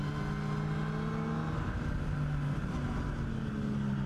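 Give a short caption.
Yamaha FJR1300's inline-four engine under way on a winding road.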